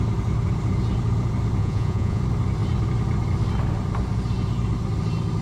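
Steady low rumble, with two faint short sounds about three and a half seconds in.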